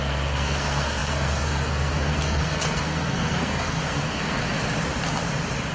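Steady noise of freeway traffic and idling vehicle engines, with a low hum underneath and a sharp click about two and a half seconds in.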